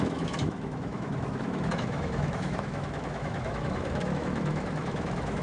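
A truck's diesel engine running steadily.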